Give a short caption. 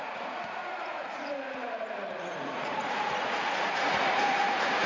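Basketball game sound in an arena: a ball bouncing and short sneaker squeaks on the hardwood court over crowd voices.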